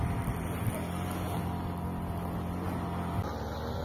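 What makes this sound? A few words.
engine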